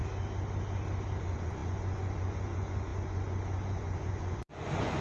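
Steady low idling rumble of a diesel railcar's engine, under a haze of station noise; it breaks off for an instant near the end.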